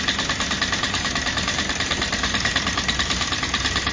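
Beam-type hot-air Stirling engine model running steadily, its rocking beam, linkages and flywheel making a fast, even mechanical patter.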